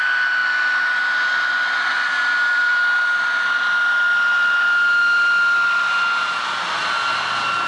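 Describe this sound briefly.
De Havilland Venom jet fighter's engine running, a steady turbine rush with a loud high whine that slowly falls in pitch.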